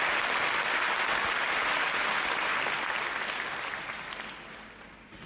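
Large concert-hall audience applauding, the clapping dying away over the last few seconds.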